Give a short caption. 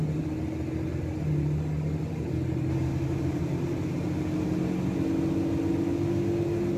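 Rear-mounted Cummins ISBe 185 six-cylinder diesel of a Materfer BU1115LE city bus, heard from inside the passenger cabin while the bus drives.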